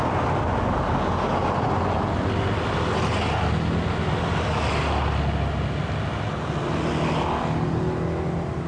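Farm tractor's diesel engine running steadily as it pulls a rotary tiller through a field.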